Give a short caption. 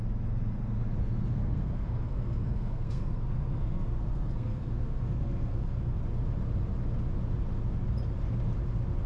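Semi-truck's diesel engine running steadily at highway speed, a low, even hum with tyre and road noise, heard from inside the cab. A few faint clicks.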